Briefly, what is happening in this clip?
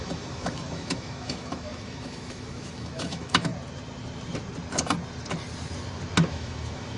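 A handful of short plastic clicks and knocks as a replacement headlamp bulb and its socket are worked into the back of a Toyota Corolla's headlamp housing.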